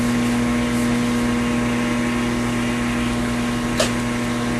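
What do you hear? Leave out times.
Hamilton Beach microwave oven running, giving a steady electrical hum.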